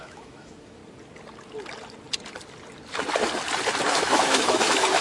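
A hooked barbel of about two kilos thrashing and splashing at the surface as it is drawn into a landing net. The splashing starts suddenly about three seconds in and is loud.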